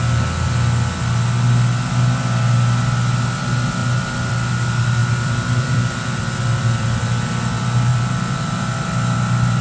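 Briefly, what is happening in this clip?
Steady hum of running machinery, a low drone with a fainter high whine above it, holding even throughout.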